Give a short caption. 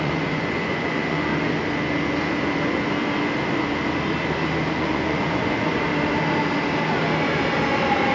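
Delhi Metro train running along the platform: a steady rumble of wheels on rail with whining tones that glide in pitch.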